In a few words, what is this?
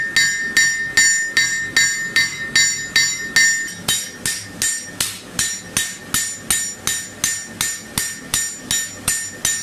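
hammer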